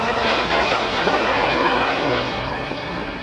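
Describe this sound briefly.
Airliner passing low overhead.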